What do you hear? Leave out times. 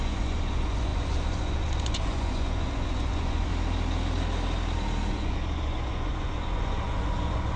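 Caterpillar 966H wheel loader's six-cylinder diesel engine idling steadily.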